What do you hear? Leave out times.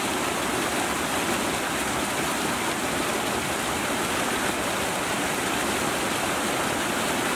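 Water pouring steadily over a small weir and churning into foaming white water below.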